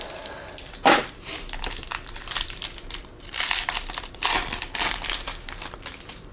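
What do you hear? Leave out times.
Plastic shrink-wrap torn and crinkled off a sealed trading card box, with scattered crackles and handling of the box as it is opened.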